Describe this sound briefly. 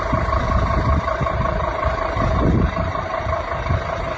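Wind buffeting the microphone in irregular gusts, over a steady background hum with a few held whining tones.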